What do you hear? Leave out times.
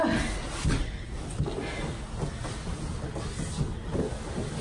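A boxed Lull mattress being pushed up carpeted stairs: scattered dull thumps and knocks as the box bumps over the steps.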